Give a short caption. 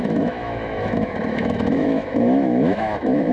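Dirt bike engine revving under the rider's throttle.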